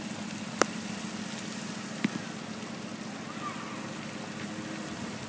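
Steady outdoor ambience: an even hiss with a faint, steady low hum underneath, broken by two sharp clicks, about half a second in and again about two seconds in.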